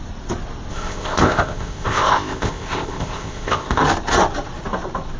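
Light rustling and a few soft knocks of ribbon being pulled off its roll and handled on a craft table, with a sharper click about four seconds in.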